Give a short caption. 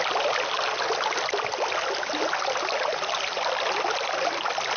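Stream water running and trickling steadily, with a dense crackle of small splashes.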